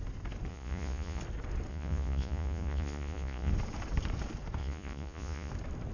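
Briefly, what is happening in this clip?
Mountain bike descending a dirt and loose-stone singletrack, heard from a camera mounted on the rider: constant wind rumble on the microphone, tyres running over dirt and stones, and frequent rattles and knocks from the bike over the bumps.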